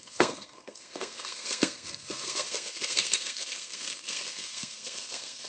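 Bubble wrap and plastic bags crinkling as the wrapped parts of a cable pulley kit are handled, with irregular crackles and a few sharper clicks.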